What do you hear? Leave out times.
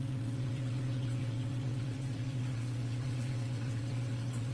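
Aquarium pump humming steadily over a soft rush of circulating water.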